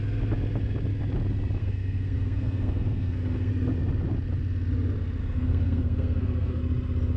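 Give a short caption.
Yamaha Ténéré 700's parallel-twin engine running as the motorcycle rides along, heard from a camera mounted on the bike.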